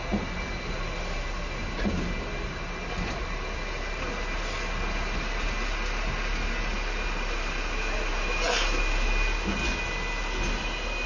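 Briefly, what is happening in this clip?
Hong Kong double-decker electric tram running along its track, heard from on board.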